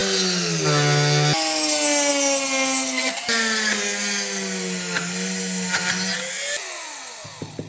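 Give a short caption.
Small electric power tools, a handheld rotary tool and a bench polishing wheel, working a brass blowtorch part. It comes in several short cuts: a steady motor whine whose pitch sags as the part is pressed on.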